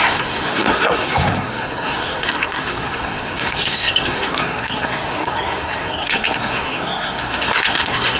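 Handling noise from a fishing pole and tackle: scattered light clicks, taps and rubs over a quiet outdoor background. The sharpest click comes near the end.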